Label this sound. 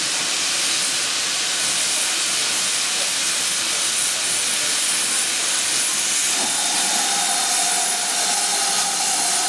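steam locomotive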